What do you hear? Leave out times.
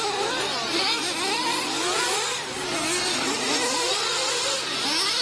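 Several 1/8-scale nitro RC truggies racing, their small glow-fuel engines revving up and down in overlapping, constantly rising and falling pitches as the trucks accelerate and brake round the track.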